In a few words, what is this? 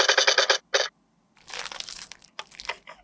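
lipstick handling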